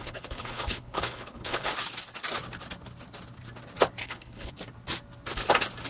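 Hands handling a plastic HO scale curved track section on white foam incline risers, pinning it down: irregular small clicks, taps and rubbing, with a sharper click about four seconds in.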